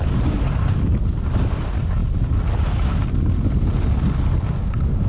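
Wind buffeting an action camera's microphone during a downhill ski run, a steady low rumble, with the hiss of skis scraping over packed snow swelling and fading with each turn.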